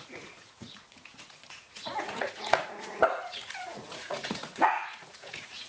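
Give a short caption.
A litter of eight-week-old Chihuahua-cross puppies playing together, giving many short yips and barks in quick succession.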